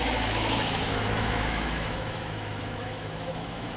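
A motor vehicle's engine running steadily, louder for the first two seconds and then fading.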